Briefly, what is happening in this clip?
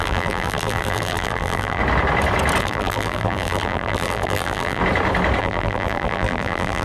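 A steady engine-like drone with a faint high whine, and scattered light clicks and clatters of plastic toy construction vehicles being moved about on concrete.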